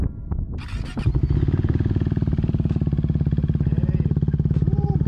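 KTM Duke 390's single-cylinder engine starts up about a second in, then idles steadily with a fast, even exhaust pulse. It is loud, running through its muffler with the dB-killer insert removed.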